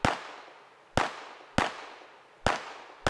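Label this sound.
gunshots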